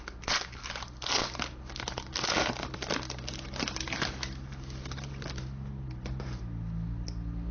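Hands tearing open and crinkling the shiny foil wrapper of a trading card pack. The crinkling is sharp for the first four and a half seconds or so, loudest about half a second, a second and a half and two and a half seconds in, then dies down to a few faint ticks.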